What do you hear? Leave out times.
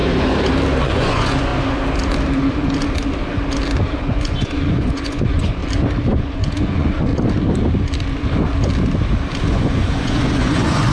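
Road traffic heard from a moving bicycle: motor vehicles running and passing.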